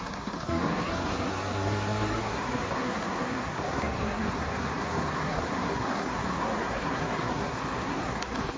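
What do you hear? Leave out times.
Road traffic noise on a main road, with vehicle engines running.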